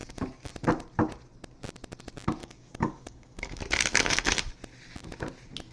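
Tarot deck being shuffled by hand: a run of sharp card clicks and taps, with a longer, denser burst of rapid card flicking about three and a half seconds in.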